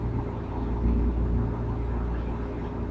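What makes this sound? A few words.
background hum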